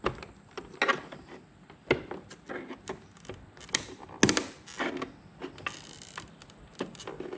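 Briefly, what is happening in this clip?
Small flat-blade screwdriver prying around the edge of a Jeep Grand Cherokee's power side-mirror glass, its plastic backing clicking and tapping at irregular moments as it is worked loose from the mount.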